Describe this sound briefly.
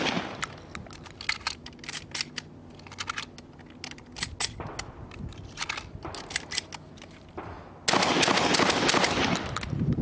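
Shotgun fire with sharp clacks in between.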